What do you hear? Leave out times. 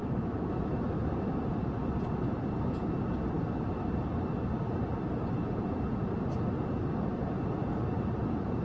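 Steady rushing drone of airliner cabin noise, from the engines and the air around the plane.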